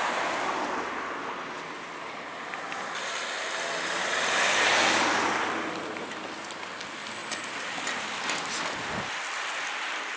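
Renault car passing close by on a tarmac road, its tyre and engine noise swelling and fading, then a second, louder vehicle pass that peaks about four and a half seconds in and dies away.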